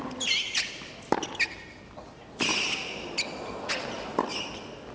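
Tennis rally on a hard court: sharp racket strikes and ball bounces about once a second, with sneakers squeaking on the court as the players run.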